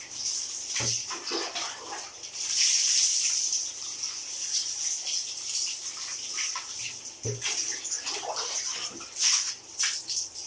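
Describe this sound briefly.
Water poured from a plastic tub over a wet dog, running and splashing in surges.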